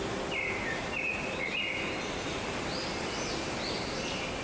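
Birds calling over a steady outdoor hiss. Three short, level chirps come in the first two seconds, then a run of higher chirps that rise and fall.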